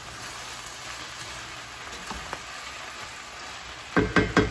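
Chopped chicken for sisig sizzling in a frying pan, a steady frying hiss, while a wooden spatula stirs it. A little after three and a half seconds in, the spatula knocks and scrapes against the pan three or four times, louder than the sizzle.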